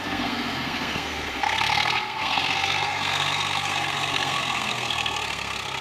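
Eicher 548 tractor's diesel engine working hard to pull the stuck tractor out of deep mud, getting suddenly louder about a second in and staying loud.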